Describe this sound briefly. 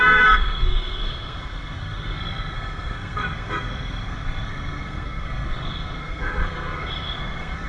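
Vehicle horns honking in traffic.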